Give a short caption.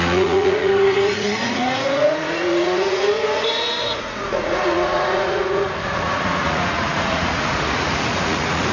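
Lamborghini Gallardo LP570-4 Super Trofeo Stradale's V10 with a Larini aftermarket exhaust, accelerating hard away, its pitch climbing with quick upshifts.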